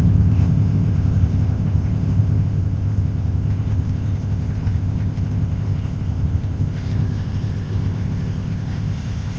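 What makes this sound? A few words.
race car engine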